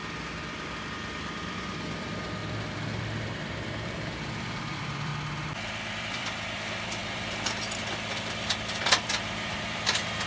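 Flatbed tow truck's engine idling steadily, a constant low hum, with a few sharp clicks in the second half.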